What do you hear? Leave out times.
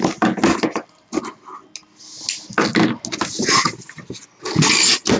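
A cardboard shipping case being cut and torn open by hand.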